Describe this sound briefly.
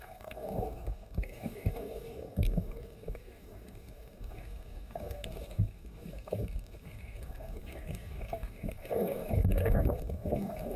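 Muffled underwater sound of water moving and bubbling, with irregular low thumps from the snorkeler's swimming.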